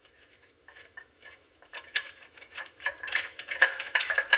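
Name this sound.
nuts and bolts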